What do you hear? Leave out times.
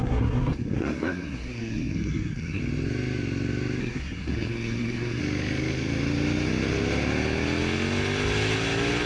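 Aprilia RSV 1000 R's 60-degree Rotax V-twin accelerating hard, heard onboard.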